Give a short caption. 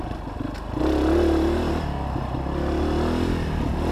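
Honda 230 dirt bike's single-cylinder four-stroke engine running under load on a trail ride. The revs rise and fall as the throttle is worked.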